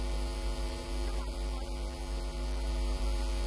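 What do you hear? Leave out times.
Steady electrical mains hum and buzz on the recording: a strong low hum with a stack of steady higher tones above it, unchanging throughout, and no voice.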